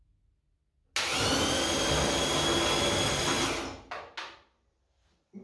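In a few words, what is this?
starter motor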